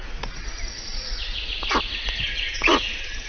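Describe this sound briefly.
Small forest songbirds singing in high, repeated trills, with short clicks scattered through, over a steady background hiss.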